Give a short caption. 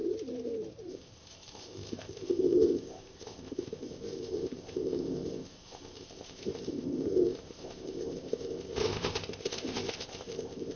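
Domestic pigeons cooing over and over, several birds overlapping in low, rolling calls.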